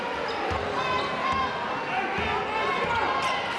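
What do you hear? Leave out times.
Basketball game sound in an indoor arena: a crowd murmuring and chattering, with a ball bouncing on the court and short squeaks scattered throughout.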